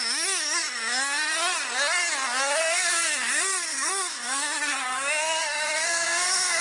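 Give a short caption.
Traxxas Revo 2.5 RC monster truck's 2.5 cc two-stroke nitro engine, revving up and down over and over as the truck is driven.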